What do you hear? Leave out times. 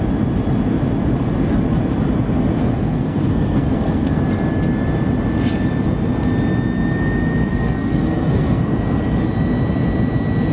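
Airbus A321 cabin noise on descent, heard from a seat over the wing: a loud, steady rush of airflow and engine noise.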